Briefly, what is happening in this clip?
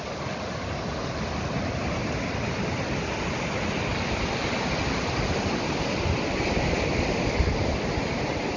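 Steady wash of ocean surf with wind noise on the microphone.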